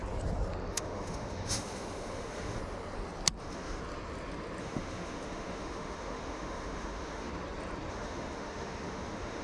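Steady low rushing noise outdoors, with a few sharp clicks about a half, one and a half and three seconds in, the last the loudest.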